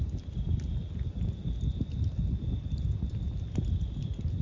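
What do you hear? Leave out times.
Wood campfire burning, crackling with scattered sharp pops over a low rumble.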